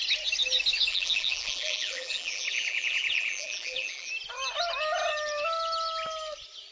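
Many small birds chirping in a dense chorus. A rooster crows once, a single long call starting about four and a half seconds in and lasting about two seconds.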